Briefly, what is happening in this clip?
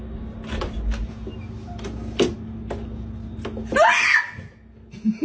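A few sharp clicks and knocks.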